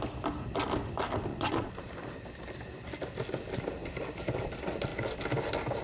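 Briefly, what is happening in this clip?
Small hand ratchet with an 8mm socket clicking as it tightens worm-gear hose clamps on a rubber air intake tube.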